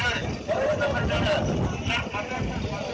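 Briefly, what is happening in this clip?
Several people talking and chattering outdoors over a steady low rumble of vehicles.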